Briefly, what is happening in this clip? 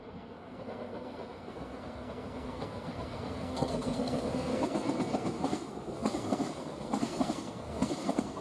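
Container freight train hauled by an EF64 electric locomotive passing close by, its wagon wheels clacking over the rail joints in an even, repeating rhythm.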